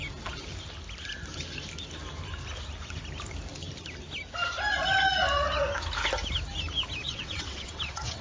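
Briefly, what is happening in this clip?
Ducklings paddling and jostling in a shallow metal basin of water, with small splashes, drips and faint chirps throughout.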